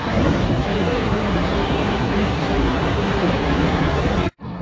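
Steady, loud rushing of river water, with wind rumbling on the microphone. Almost four and a half seconds in it cuts off sharply to a much quieter background with a few faint ticks.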